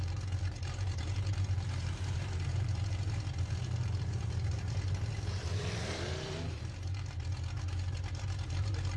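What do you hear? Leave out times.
Demolition derby car's engine heard from inside the stripped cab, running hard under throttle in stretches and easing off between them as the car drives. One brief rising sweep in pitch late on.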